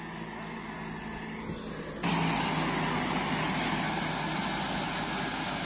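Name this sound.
tractor engine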